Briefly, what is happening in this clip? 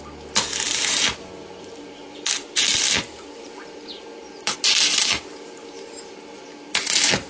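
Stick (arc) welding with an E6013 electrode, tacking steel square tube.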